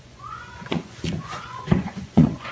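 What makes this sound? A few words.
footsteps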